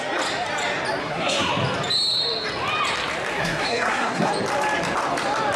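Indoor basketball game on a hardwood court: the ball bouncing, sneakers squeaking, and voices from the bench and stands. A referee's whistle blows once, briefly, about two seconds in.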